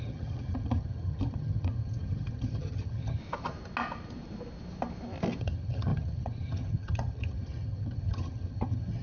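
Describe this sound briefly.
Scattered metal clicks, light knocks and rubbing from pliers and parts being handled in an engine bay as the coolant hose clamps are worked loose.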